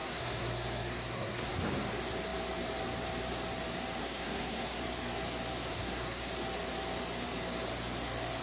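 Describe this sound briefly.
Steady machinery hum of a powered-up Nakamura Tome WT-300 CNC turning center sitting idle.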